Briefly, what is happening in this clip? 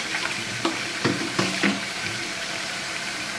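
Kitchen tap running steadily into a stainless steel sink while hands rinse raw chicken in a plastic bowl under the stream.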